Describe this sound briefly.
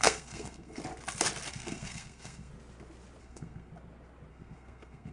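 Plastic shrink wrap being slit and torn off a sealed trading-card box.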